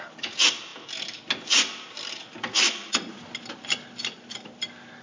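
Socket ratchet clicking as it works loose the nuts on a leaf-spring U-bolt, with sharp metallic clicks about once a second, then lighter ticks in the second half.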